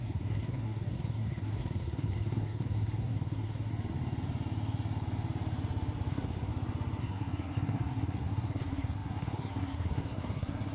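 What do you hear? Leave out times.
Small engines of garden tractors running steadily as the tractors are driven.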